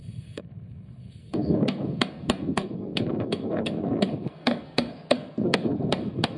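Hammer blows on the metal flashing of a corrugated steel roof, struck in quick runs of about three a second, with a sharp metallic ring on each blow.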